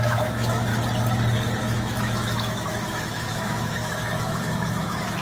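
Water churning steadily in a heated rooftop pool, over a steady low hum.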